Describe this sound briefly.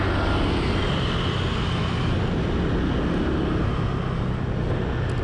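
Motor scooter's engine running steadily at cruising speed, a low hum with road noise while riding.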